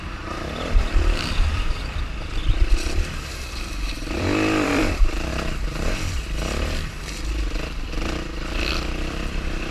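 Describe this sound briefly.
Dirt bike engine revving up and down again and again while ridden over a rough off-road track. A heavy low rumble of wind on the helmet-mounted microphone runs under it, with scattered knocks and clatter from the bumps.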